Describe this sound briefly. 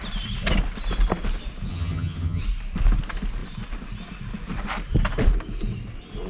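Electric unicycles rolling down a rocky trail, their tyres knocking and clattering irregularly over stones, under a constant low rumble from wind and handling on the camera mic.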